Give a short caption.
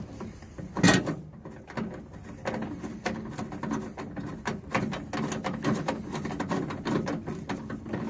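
Socket ratchet on a long extension clicking irregularly as it turns out a battery-tray mounting bolt.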